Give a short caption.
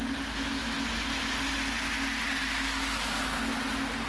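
A car passing on the road beside the railway.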